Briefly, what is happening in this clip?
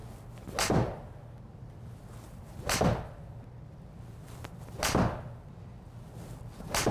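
TaylorMade P790 iron with a regular 65 g graphite shaft striking golf balls.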